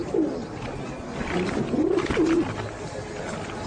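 A flock of pigeons cooing over and over in low, rising-and-falling calls, with a brief clattering burst about halfway through.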